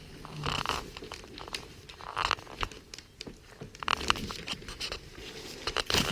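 German Shepherd puppies eating soft mushed food from a plate, making irregular smacking and licking sounds, with newspaper crinkling under them as they shift about.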